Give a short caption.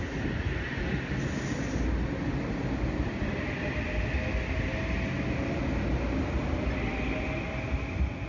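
Metro-North M8 electric multiple-unit train rolling past close by and pulling out.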